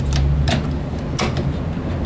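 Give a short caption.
Hard plastic parts of a Transformers Combiner Wars Bruticus figure clicking and knocking as the right leg is fitted onto the torso: a few short, sharp clicks.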